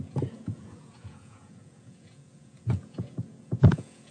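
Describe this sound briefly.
Several soft, short taps and knocks over quiet room tone.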